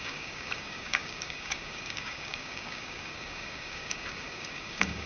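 Cat eating chicken broth from a bowl: faint, irregular small wet clicks of lapping and chewing, with one louder knock near the end.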